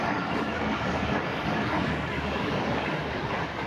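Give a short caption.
Passenger express train's coaches passing at speed on the adjacent line: a loud, steady noise of wheels on rails with a low hum.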